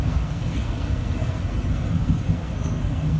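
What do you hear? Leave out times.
Inside a Bombardier Innovia APM 100 people mover running along its guideway: a steady rumble of its rubber tyres on the concrete track, with a low hum that comes and goes.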